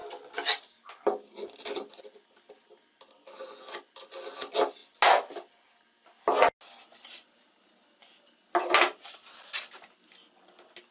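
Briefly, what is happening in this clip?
Hands working a wooden block and strips of tape on a workbench: a string of short scrapes, rubs and knocks as the block is set down and turned and the tape is peeled and pressed on, with quiet gaps between.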